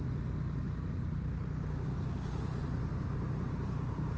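Motorcycle running while being ridden, its engine drone mixed with steady wind rumble on the microphone.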